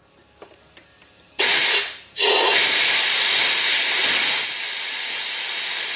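Compressed-air blow gun blasting leftover metal chips out of a freshly tapped bar stud hole in a chainsaw crankcase: a short blast about one and a half seconds in, then a longer steady blast that eases a little before cutting off sharply near the end.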